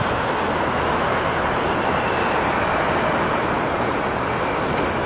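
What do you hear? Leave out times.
Steady airport background noise: a continuous rushing hum with a low drone underneath.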